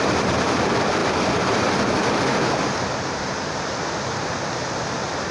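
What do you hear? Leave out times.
Rushing water of small waterfalls on a mountain river, a steady even roar.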